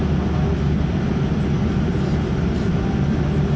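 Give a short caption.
Steady low hum and rumble inside the cabin of a Boeing 787-9 taxiing with its engines at idle, with air-system hiss over it.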